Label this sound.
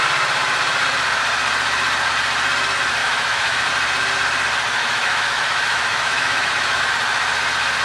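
motorcycle engine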